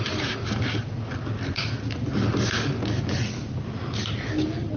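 Letter-size sheet of paper rustling softly as it is folded by hand, with two sharp crisp snaps about a second apart as the fold is pressed down.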